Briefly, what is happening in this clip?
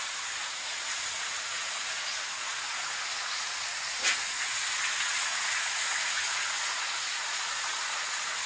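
Steady hiss of outdoor background noise.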